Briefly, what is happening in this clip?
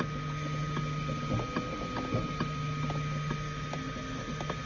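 Ultimaker 3 Extended 3D printer running mid-print: a steady low hum and a steady high whine from its motors, with light irregular ticks as the print head moves.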